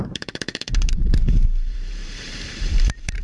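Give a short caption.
Rock blasting with explosives for a wind turbine foundation: a rapid string of sharp cracks.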